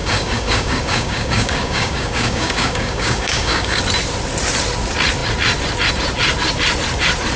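Hand saw cutting through a branch in quick, even strokes, faint, with one sharper click about halfway through.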